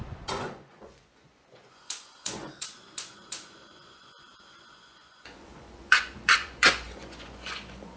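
Gas stove's spark igniter clicking five times, about three a second, until the burner under the kettle lights. Then a match struck three times against its box, loud sharp strikes, with a fainter scrape after.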